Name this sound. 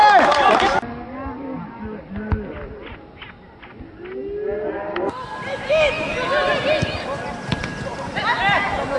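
shouting voices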